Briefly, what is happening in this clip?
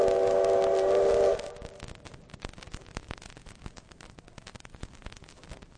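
Steam locomotive whistle.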